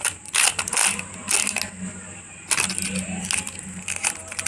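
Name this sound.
candy wrapper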